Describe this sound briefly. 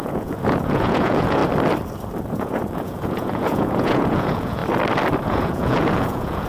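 Mountain bike riding fast over rocky singletrack: wind rushing over the handlebar camera's microphone, with the bike rattling and knocking irregularly over stones and bumps.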